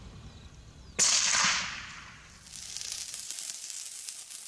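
A single sharp bang about a second in that rings away over half a second. After it comes a steady crackling hiss, dense with tiny pops, like drifting embers.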